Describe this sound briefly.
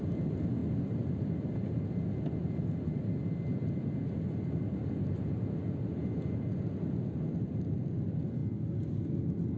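Jet airliner's engines at takeoff power heard from inside the cabin, a loud steady low rumble through the takeoff roll and climb-out.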